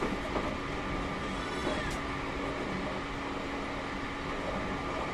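Running sound of a JR Kyushu 813 series 200 subseries electric train, which has a Toshiba GTO VVVF inverter drive: a steady rumble from the wheels and running gear, with a steady hum running through it.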